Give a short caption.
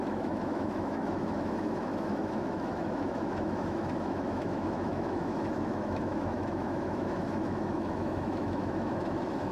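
Tractor-driven wheat thresher running steadily: a loud, dense mechanical clatter and whir with the tractor engine's drone underneath.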